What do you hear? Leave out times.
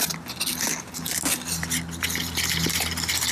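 Paper seed packet crinkling and being torn open.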